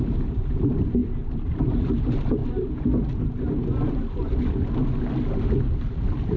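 Wind buffeting the microphone of a camera mounted on an outrigger canoe underway at sea, a steady loud rumble, over water rushing along the hull and paddles splashing.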